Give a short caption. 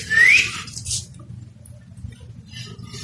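A person whistling three short, rising notes.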